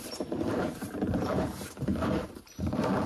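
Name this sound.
footsteps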